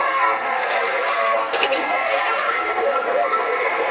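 A voice received over a President HR2510 radio's speaker: thin, narrow-band and unintelligible, riding on a steady bed of static.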